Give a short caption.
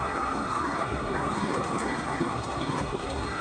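A flock of chickens clucking in a steady murmur.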